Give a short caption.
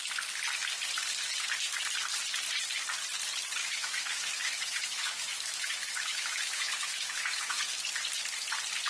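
Light rain: a steady, dense patter of many small drops.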